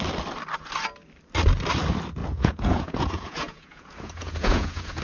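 Snow being scraped and crunched. A few short scrapes come first, then after a brief pause near-continuous scraping and crunching.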